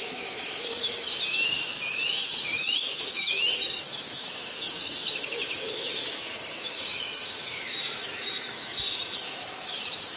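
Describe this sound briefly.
Outdoor spring birdsong.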